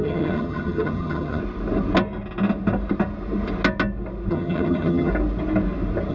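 Off-road vehicle engine running at low speed over rocks, its pitch wavering slightly. Sharp knocks cut through it about one and a half seconds in and twice around three and a half seconds in, as the vehicle jolts over the rocks.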